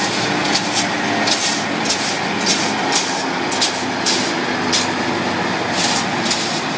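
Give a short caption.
Wood chipper running hard and chewing branches: a loud grinding noise studded with sharp cracks of wood.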